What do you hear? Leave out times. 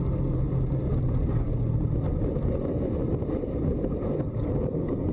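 Car engine and road noise heard from inside the cabin as the car slides out of control on a snowy road.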